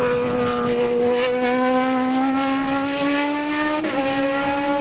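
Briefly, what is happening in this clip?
IndyCar's Honda V8 racing engine at high revs, its pitch climbing steadily under acceleration.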